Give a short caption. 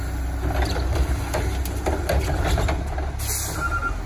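Mack LE front-loader garbage truck's diesel engine revving to drive the hydraulics while its Curotto Can arm swings up over the cab.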